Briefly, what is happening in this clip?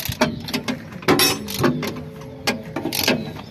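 Socket ratchet wrench clicking in short runs and spanners clinking against the tractor's metal hydraulic housing, in irregular bursts while bolts are worked.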